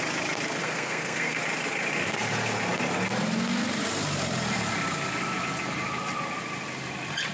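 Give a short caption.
A car passing by.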